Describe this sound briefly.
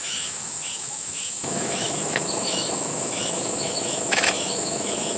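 Steady high-pitched drone of insects in the bush, with a lower chirping repeated in quick pulses and a few sharp clicks scattered through.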